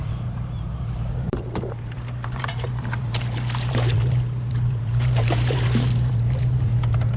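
A large ray splashing in the water alongside a kayak as it is let go, with scattered knocks and slaps against the hull, loudest about halfway through. A steady low hum runs underneath.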